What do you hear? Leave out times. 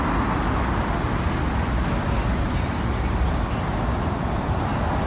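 Steady background hum of city traffic, an even wash of noise without distinct events.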